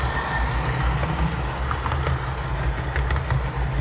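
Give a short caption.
OO gauge model trains running on the layout: a steady motor hum with wheels rattling and clicking over the track.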